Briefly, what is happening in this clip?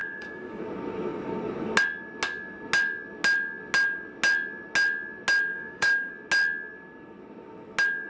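Hand hammer forging red-hot coil-spring steel on an anvil, each blow giving a sharp strike with a clear high ring from the anvil.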